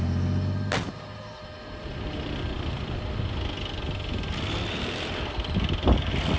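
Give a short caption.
Radio-controlled M1 Abrams model tank and model army truck driving over icy snow.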